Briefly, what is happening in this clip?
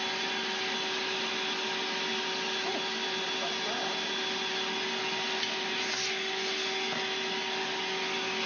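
Canister vacuum cleaner running steadily with a constant hum while its hose nozzle sucks out the shelves of a rolling cart.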